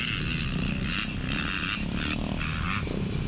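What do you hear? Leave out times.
Dirt bike engines running as a steady drone.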